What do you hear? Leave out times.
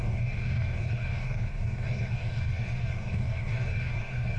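2012 Harley-Davidson Ultra Limited's 103 cubic-inch V-twin with an Andrews 57H cam and true dual exhaust, running steadily under way with a deep exhaust note.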